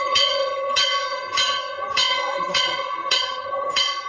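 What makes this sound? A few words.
temple bell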